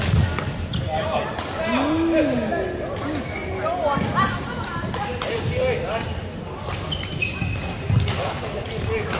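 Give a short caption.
Doubles badminton rallies in a large indoor hall: repeated sharp racket strikes on the shuttlecock and quick footwork on the court, with a few short shoe squeaks and voices echoing in the hall.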